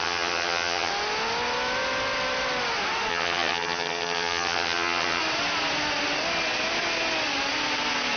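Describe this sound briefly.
FPV racing quadcopter's electric motors and propellers whining, the pitch rising and falling constantly with the throttle, heard through the onboard camera's microphone.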